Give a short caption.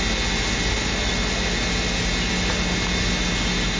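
Steady electrical hum with an even hiss from a VHS camcorder recording, broken by a few faint clicks.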